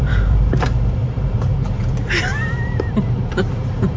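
Car engine idling as a steady low hum inside the cabin, with a sharp click a little under a second in and a few lighter clicks later as a cardboard product box is handled.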